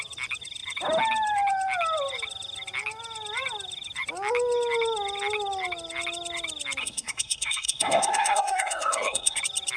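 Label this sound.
wolf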